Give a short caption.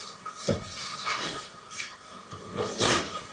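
Stainless-steel kitchen drawers and a wire pull-out basket sliding on their runners and knocking shut.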